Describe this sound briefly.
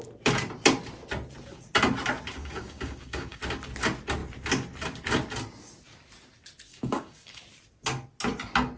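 Hand screwdriver backing out the motherboard screws from a steel desktop PC chassis. Irregular clicks, taps and knocks come from the tool on the screw heads and from handling the metal case, with short pauses between screws.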